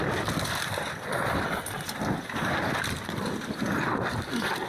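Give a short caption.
Wind and water noise aboard a sailboat in rough water: wind buffeting the microphone, waves rushing along the hull, and a loose jib flapping in irregular gusts.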